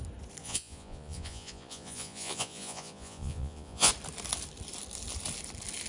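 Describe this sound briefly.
Clear plastic shrink-wrap being torn and peeled off an Apple AirPods Pro box: scattered sharp crackles and tears.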